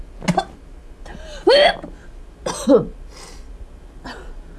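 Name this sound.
retching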